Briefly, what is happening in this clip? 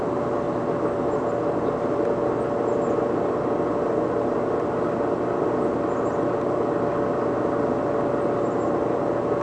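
Steady whir of a running air conditioner and fan, with a constant mid-pitched hum.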